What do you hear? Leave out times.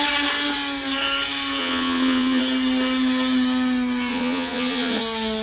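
High-speed rotary tool cutting a hole in the console.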